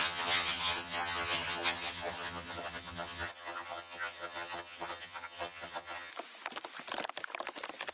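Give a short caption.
Steady rain pattering on leaves and foliage, with dense fine drips.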